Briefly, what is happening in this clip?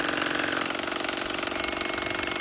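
Handheld electric starter cranking the nitro engine of an Align T-Rex 600 Nitro Pro RC helicopter through the top of the main shaft.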